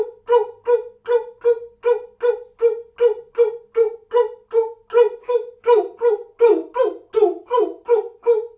Sound effects > Human sounds and actions
Alien - Cheer 7 Clouck
Alien / Weird / Other worldly or fake-culture like applauses. I should have stuck to one kind of either bops or chicks or "ayayayay" rather than making multiple different kinds, the result would have been more convincing. Also only 13 different takes is a little cheesy. I find those applause type things need around 20-30. A series of me recording multiple takes in a medium sized bedroom to fake a crowd. Clapping/talking and more original applause types, at different positions in the room. Recorded with a Rode NT5 XY pair (next to the wall) and a Tascam FR-AV2. Kind of cringe by itself and unprocessed. But with multiple takes mixed it can fake a crowd. You will find most of the takes in the pack.
NT5, original, solo-crowd, applause, Alien, weird